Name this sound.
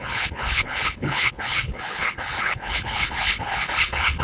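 stylus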